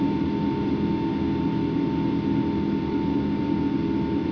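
Steady in-flight cabin drone of a Boeing 777-200 with Pratt & Whitney engines: an even low hum with a thin, steady whine above it.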